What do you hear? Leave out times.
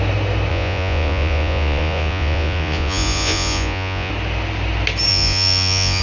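Small electric winch motor on an MN45 RC crawler whining as it reels in line, hoisting a hanging geared motor.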